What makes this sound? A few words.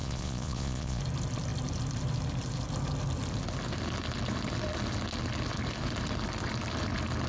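frying food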